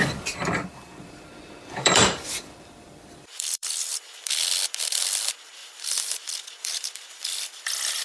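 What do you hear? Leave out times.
Hand file rasping across the wood of a cutting-board handle in rapid back-and-forth strokes.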